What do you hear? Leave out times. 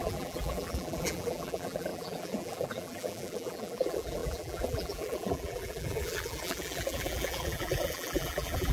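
Water pouring and trickling steadily.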